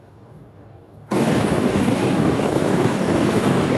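Vehicles on the move: a steady, loud noise of engines and road and wind noise that starts suddenly about a second in, after a moment of quiet.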